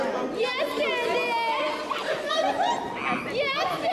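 Several young women's voices chattering and shrieking excitedly at once, with high-pitched cries rising and falling over one another, in a large gym.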